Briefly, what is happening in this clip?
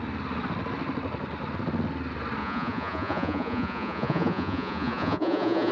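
Speedway motorcycles racing, their engines running hard together in a steady drone.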